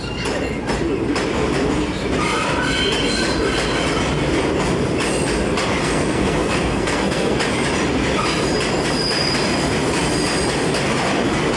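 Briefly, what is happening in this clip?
New York City 6 subway train pulling out of an underground station and running past along the platform: a steady loud rumble of steel wheels on the rails, with short high wheel squeals scattered through it.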